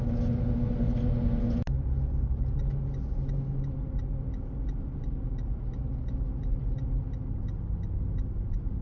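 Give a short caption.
Road and engine noise heard inside a moving vehicle's cabin: a steady low rumble.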